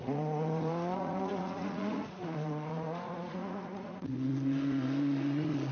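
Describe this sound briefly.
Renault Clio F2000 rally car's 2.0-litre four-cylinder engine driven hard. The pitch climbs with each burst of throttle and drops at the gear changes and lifts, over and over.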